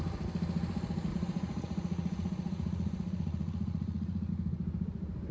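An engine idling steadily, a low, even running hum with a fast regular pulse.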